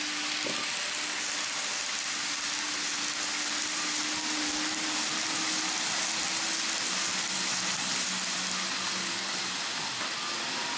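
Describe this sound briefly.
N-gauge model train, an electric locomotive hauling blue sleeper coaches, running on the layout track: a steady rushing hiss of the wheels on the rails, with a faint low motor hum underneath.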